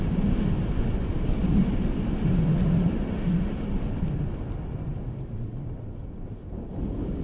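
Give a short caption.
Wind buffeting an action camera's microphone in a tandem paraglider's airflow.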